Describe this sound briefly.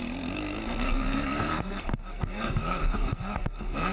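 Motocross dirt bike engine revving up and dropping off again and again as the rider accelerates and backs off through the corners and jumps of the track. Sharp knocks and clatter come through now and then as the bike goes over the bumps.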